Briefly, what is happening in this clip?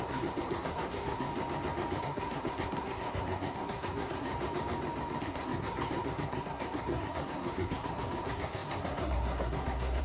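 CNY portable computerized embroidery machine stitching on a test run.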